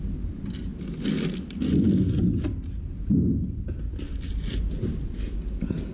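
Scraping and shuffling of objects being moved about on a concrete floor, over a steady low rumble, with a few heavier bumps.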